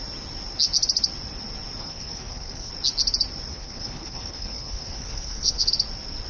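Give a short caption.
Steady high-pitched insect chorus.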